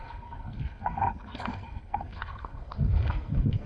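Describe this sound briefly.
Lake water splashing and lapping at the shore.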